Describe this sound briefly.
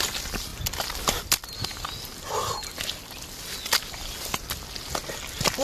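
Hands digging through wet mud: irregular squelches, slaps and small sharp clicks.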